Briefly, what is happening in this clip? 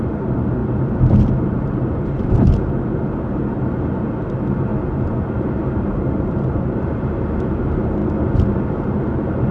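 Steady low rumble of a car's tyres and wind noise at highway speed.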